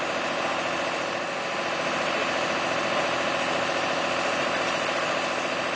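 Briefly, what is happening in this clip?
An engine idling steadily with an even, unchanging hum.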